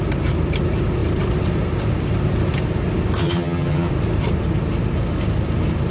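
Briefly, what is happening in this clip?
Car engine idling, heard from inside the cabin as a steady low hum, with scattered small clicks over it.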